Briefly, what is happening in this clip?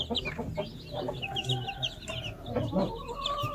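Chickens clucking and chicks peeping in quick, overlapping calls.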